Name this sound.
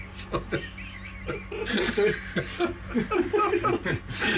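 laughter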